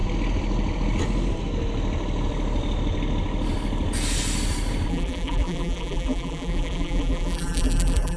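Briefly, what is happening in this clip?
Heavy diesel concrete mixer truck running steadily, with repeated short hisses of released air from its air brake system.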